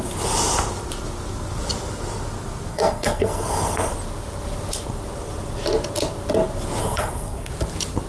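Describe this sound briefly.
Hand screwdriver tightening the neck bolts through the chrome neck plate of a Squier Affinity Telecaster: scattered light clicks of the bit seating in the screw heads and a few short scraping turns.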